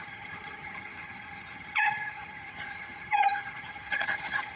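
Black standard poodle giving two short, high, loud barks about a second and a half apart while playing chase, after a brief falling whine right at the start.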